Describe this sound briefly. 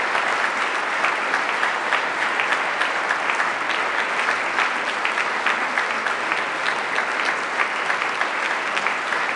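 Audience applauding steadily: dense, sustained clapping that starts suddenly and keeps an even level throughout.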